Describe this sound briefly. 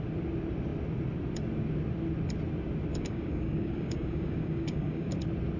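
Computer mouse clicking about a dozen times, sometimes in quick pairs, as parts of a 3D model are selected and dragged, over a steady low hum.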